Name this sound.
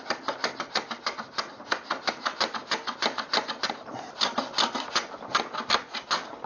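hand plane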